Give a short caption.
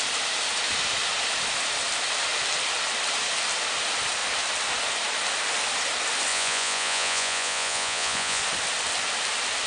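Heavy rain falling in a steady, even hiss, with wind gusting through the trees and buffeting low underneath.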